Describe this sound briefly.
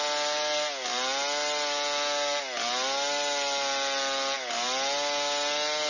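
Stihl MS 382 two-stroke chainsaw running at full throttle while ripping a log lengthwise along the grain, using an Oregon crosscut chain reground into a ripping chain.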